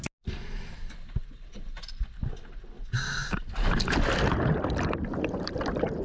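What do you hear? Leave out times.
A scuba diver going into the sea.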